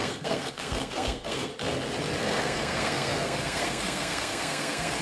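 Magic Bullet blender pulsed in a quick series of short pulses, about three a second, then run continuously from about two seconds in, chopping a thick tomatillo salsa mixture.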